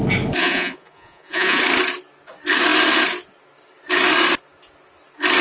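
Electric domestic sewing machine stitching a curved neckline facing in short runs: about five brief bursts of running, each under a second, with pauses between them as the fabric is turned around the curve.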